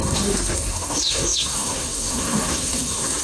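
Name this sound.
bird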